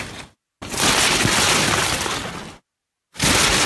S Amb HittingBushes Mono 02
Hitting some bushes.
Bush, Bushes, Field-Recording, Hit, Leaves, Park, Trees